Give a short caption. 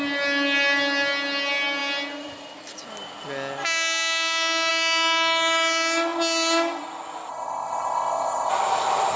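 Train horns.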